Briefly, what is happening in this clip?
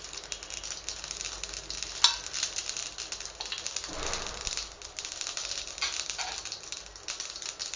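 Mustard seeds popping and crackling in hot oil in a small steel pan, the tempering for curd rice.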